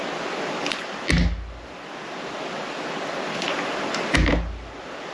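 Utility knife blade drawing through a bar of soft glycerin soap, a steady scraping hiss. There are two sharp snaps with a low thud, about one and four seconds in, and a lighter click just before the first.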